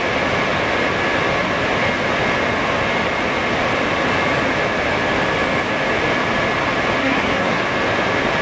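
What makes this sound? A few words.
metro train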